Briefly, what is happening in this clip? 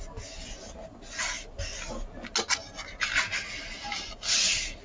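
Hands rubbing and sliding kraft cardstock pieces of a handmade folio on a cutting mat: soft scattered paper rustles and rubs, with a couple of light clicks.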